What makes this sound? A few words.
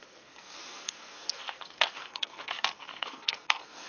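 wind-up toy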